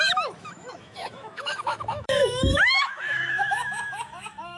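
A young child laughing and squealing, with a loud rising cry about two seconds in followed by a high squeal held for about a second.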